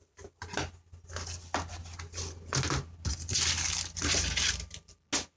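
Thin cardboard candy boxes being handled on a plastic-covered craft mat: irregular rustling, scraping and crinkling with a sharp click about half a second in, loudest about three and a half seconds in.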